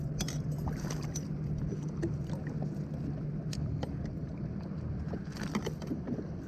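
Small waves slapping and sloshing against a kayak hull in light chop, over a steady low hum. A few short clicks and knocks from fishing tackle being handled while a fish is unhooked.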